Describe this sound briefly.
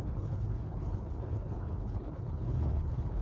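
Steady low rumble of a car driving at motorway speed on a wet road, heard inside the cabin: tyre and engine noise.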